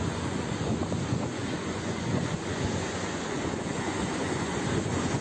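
Wind buffeting the microphone over the rush of sea surf at the water's edge: a loud, steady, low rumbling roar.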